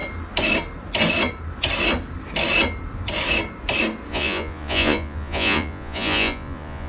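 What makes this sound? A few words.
hand file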